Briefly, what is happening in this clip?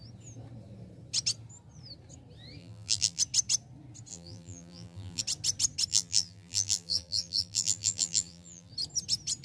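Young male Van Hasselt's sunbird (kolibri wulung) singing.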